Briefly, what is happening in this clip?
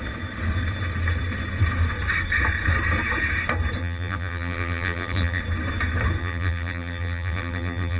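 1988 Jeep Wrangler YJ crawling over a rocky trail: the engine runs with a steady low drone, broken by a few knocks and rattles as the tyres and body go over the rocks.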